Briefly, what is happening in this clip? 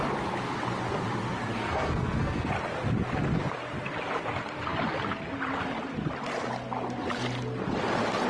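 Shallow surf washing in and out around the feet, with wind buffeting the microphone.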